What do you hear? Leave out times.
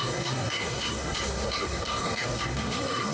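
Cargo ship's deck crane machinery running steadily, a loud hiss with a constant tone and fast, even pulsing.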